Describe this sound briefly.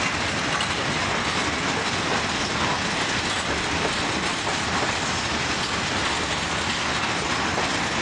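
A long train of open-top coal wagons rolling past at close range: the steady noise of wagon wheels running over the rails, unbroken throughout.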